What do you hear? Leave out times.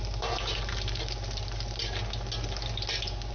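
Sliced shallots sizzling in hot oil in a wok, with a metal spatula scraping and clinking against the pan again and again as they are stirred. The shallots are frying into bawang goreng and starting to brown.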